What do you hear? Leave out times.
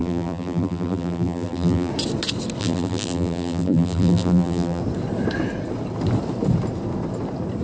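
Car driving slowly on a rutted dirt road, heard from inside the cabin: a steady low rumble with irregular thumps and knocks as the wheels drop into ruts and potholes.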